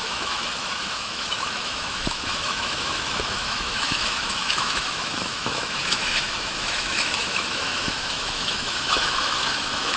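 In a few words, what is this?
flowing water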